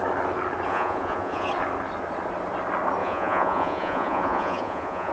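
Steady, distant, engine-like rumble, with faint short high calls scattered through it.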